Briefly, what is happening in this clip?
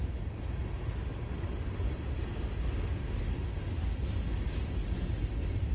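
Freight cars, mostly covered hoppers, rolling past on steel wheels: a steady, loud rumble of wheels on rail.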